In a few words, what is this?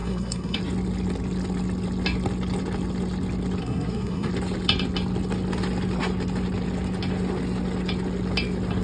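simmering pot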